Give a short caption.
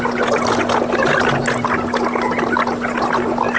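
Café room sound: a steady low hum with scattered small clinks and taps of cups and cutlery.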